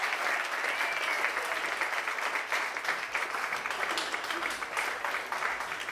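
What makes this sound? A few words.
applause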